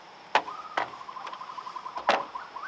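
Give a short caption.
Several sharp, hollow knocks of bamboo poles striking one another.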